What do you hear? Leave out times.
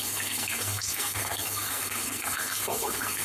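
Mathri deep-frying in oil in a kadhai over a low flame: a faint steady sizzle with scattered small pops and ticks, while a slotted spoon turns them over in the oil.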